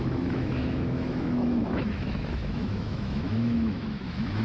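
Jet ski engine running under way, its note rising and falling with the throttle and dipping briefly about four seconds in.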